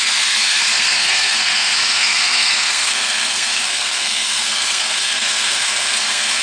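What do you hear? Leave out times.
Chicken thighs sizzling in a frying pan, a steady hiss.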